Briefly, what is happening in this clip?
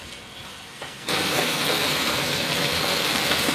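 Beef strips sizzling and frying in hot oil in a nonstick pan, a loud steady hiss with a faint steady tone under it in the first part.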